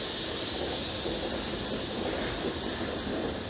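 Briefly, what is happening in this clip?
A long train of loaded spoil hopper wagons rolling steadily past. The wheels give a continuous rumble, with scattered clicks over the rail joints.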